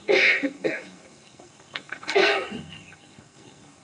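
A man coughing and clearing his throat into a handheld microphone: a short cough near the start with a smaller one right after, then another about two seconds later.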